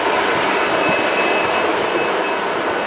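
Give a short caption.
Freight train rolling away, a steady rumble of wheels on rail that slowly fades, with a faint high ringing tone held over most of it.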